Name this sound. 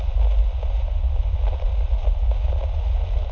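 crackle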